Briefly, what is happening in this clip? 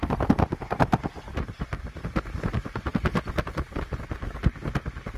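Steady rumble and clatter of a passing Norfolk Southern double-stack intermodal freight train, mixed with wind buffeting the microphone.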